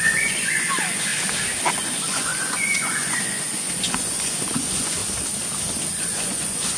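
Outdoor ambience: a steady high-pitched hiss with a few short chirps, some sliding down in pitch, in the first half, and occasional light clicks.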